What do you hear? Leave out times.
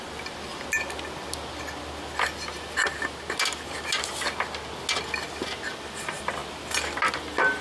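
Scattered small clicks and light knocks as an air conditioner's fan motor is handled and taken apart, its wiring and casing parts tapping and clicking about a dozen times at uneven intervals.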